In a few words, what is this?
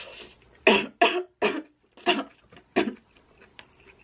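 cough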